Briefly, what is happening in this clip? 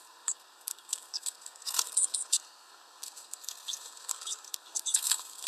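Small birds (European greenfinch and great tits) at a shallow plastic tub of water: irregular taps, pecks and splashes as they drink and bathe, with a few short high chirps.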